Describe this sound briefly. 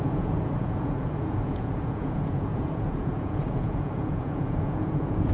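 A car being driven, heard from inside the cabin: steady low engine and tyre noise, with a few brief louder bumps.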